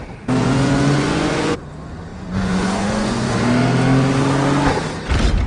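Off-road race truck's engine revving hard as it accelerates, its pitch rising in two long pulls with a short break between them. A low thump follows near the end.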